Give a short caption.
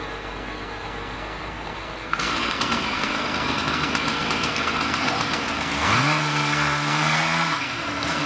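A crane truck's engine runs steadily.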